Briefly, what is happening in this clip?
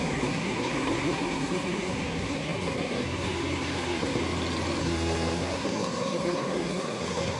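Tracked rice combine harvester running steadily at working speed, a constant engine hum with the clatter of its cutting and threshing machinery.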